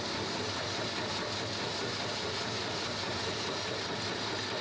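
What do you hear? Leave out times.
Electric peanut chopping machine running steadily, chopping peanuts into granules for martabak and donut topping that pour down its steel chute. The noise is even and unbroken, strongest in the upper range.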